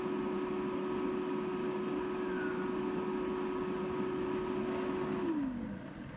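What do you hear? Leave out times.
HP LaserJet Pro MFP M428dw laser printer's internal mechanism whirring steadily during its power-on initialization.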